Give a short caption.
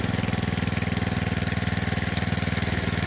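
Small gasoline engine of a tracked two-stage snowblower running steadily under load as it throws snow.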